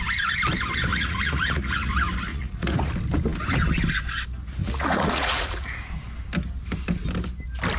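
Loud splashing as a snakehead strikes a lure at the surface about two and a half seconds in, then more splashes as the fish is fought close to the kayak. The strike sounds like a much bigger fish.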